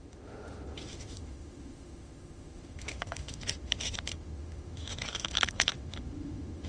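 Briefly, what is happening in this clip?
Crackling, crinkling handling noise in several short bursts of sharp crunches, from fishing tackle being rummaged through and handled while a lure is swapped.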